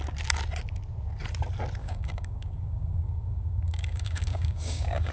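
Pages of a large hardcover picture book being turned and handled: paper rustling and crinkling in short, irregular bursts, over a steady low rumble.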